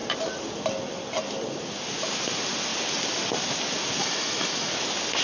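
Diced onion and cumin seeds sizzling in oil in a cast-iron pot over a campfire, a steady hiss. A few light ticks from a wooden spatula stirring come in the first second or so, and two sharp clicks stand out a few seconds in and near the end.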